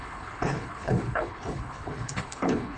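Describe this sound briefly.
Sharp metal clunks and knocks as a car bonnet and its hinge are handled and worked into position, about seven in all.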